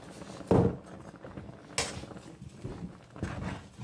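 Two sharp knocks of kitchen utensils against a pan, about a second apart, the first the loudest, then the soft sounds of a wooden spoon stirring a thick simmering mixture of milk, macaroni and ground beef near the end.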